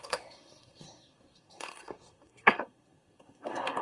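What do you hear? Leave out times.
Close handling sounds of wooden popsicle craft sticks and paper on a wooden tabletop: scattered light taps and clicks.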